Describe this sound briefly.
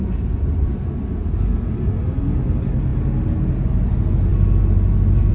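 Bus engine and drivetrain heard from inside the passenger cabin: a steady low rumble, with a whine that rises and falls in pitch several times as the bus speeds up and slows.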